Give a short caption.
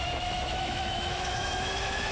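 Go-kart motor heard from the driver's seat under a steady rush of wind and tyre noise.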